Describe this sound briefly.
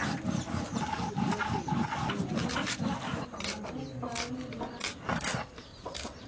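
Cumin seeds being ground by hand on a flat grinding slab with a stone roller (sil and nora).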